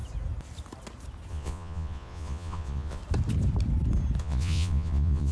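Tennis balls struck by racquets and bouncing on a hard court during a net rally: a string of sharp pops about a second apart. A low rumble runs beneath, louder from about three seconds in.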